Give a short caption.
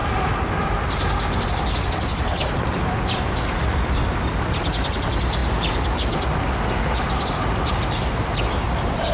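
Outdoor background of a steady low rumble with faint voices, broken several times by spells of rapid, high bird chirping.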